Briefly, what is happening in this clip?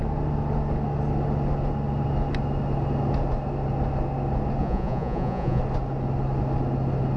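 Race car engine heard from inside its stripped, roll-caged cabin, running at steady low revs while the car is driven slowly.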